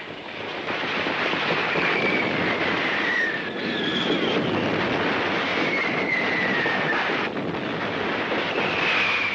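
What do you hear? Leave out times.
War-film battle soundtrack.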